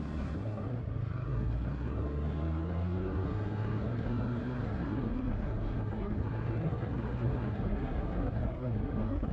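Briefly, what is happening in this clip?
Yamaha R15's single-cylinder engine pulling away from a standstill and accelerating up through the gears.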